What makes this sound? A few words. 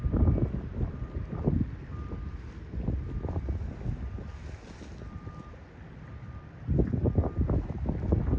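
wind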